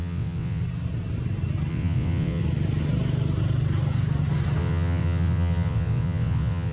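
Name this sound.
rumble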